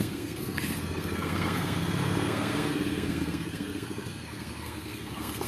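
A motor vehicle engine passing by, growing louder to about two seconds in and then fading away.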